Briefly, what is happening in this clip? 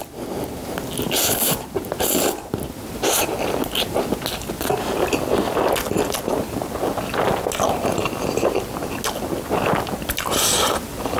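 Close-miked eating.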